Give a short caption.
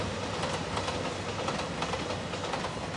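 JR Shikoku 2700 series diesel limited express train passing at speed.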